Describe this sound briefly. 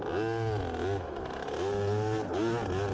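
Small two-stroke kids' dirt bike engine (KTM 50) revving up and down over and over as the throttle is opened and closed, with some clatter.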